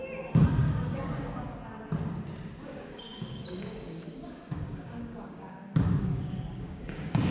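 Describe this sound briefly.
Volleyball being played in a large, echoing gym.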